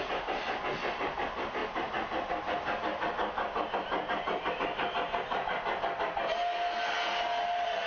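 Model Hudson steam locomotive's chuffing sound at a quick, steady beat. About six and a half seconds in, a steam whistle sounds and holds for about two seconds, dipping slightly in pitch at the end.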